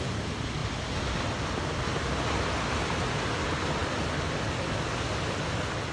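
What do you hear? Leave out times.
Ocean surf breaking and washing up a beach, a steady rushing noise.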